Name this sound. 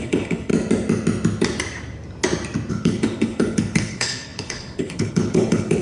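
fork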